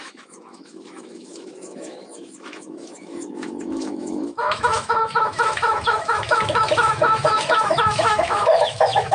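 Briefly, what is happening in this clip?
Chickens clucking and small birds chirping.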